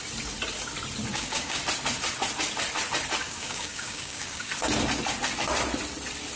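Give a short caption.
Tap water running into an aluminium colander of sliced bitter gourd while a hand rubs and turns the wet pieces.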